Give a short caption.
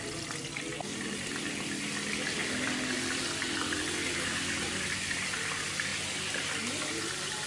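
Beef burger patties sizzling in oil in a frying pan on a gas stove, a steady hiss.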